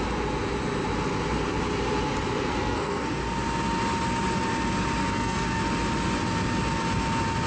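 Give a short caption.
Aircraft engine noise.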